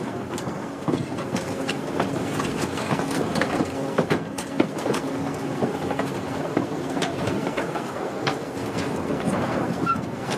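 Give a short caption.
Excavator's diesel engine running under load, with a hydraulic whine that comes and goes as the bucket presses down. The bucket crushes corrugated galvanized steel sheeting, which clanks, creaks and crumples throughout.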